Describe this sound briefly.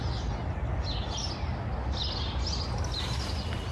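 Several songbirds chirping and singing over one another in a busy morning chorus, over a steady low rumble.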